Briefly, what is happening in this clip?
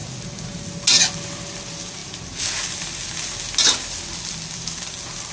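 Egg and garlic-chive omelette frying in an aluminium wok with a steady sizzle. A metal spatula scrapes and knocks against the wok a few times.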